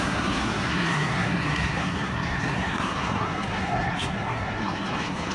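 Street traffic ambience: motorcycle engines running steadily along the road, with a few faint wavering chirps around the middle.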